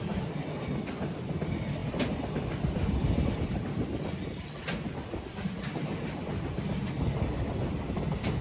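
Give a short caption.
Freight train of container wagons rolling past at speed: a steady rumble of wheels on rail, with the clickety-clack of rail joints and scattered sharp clicks and squeaks.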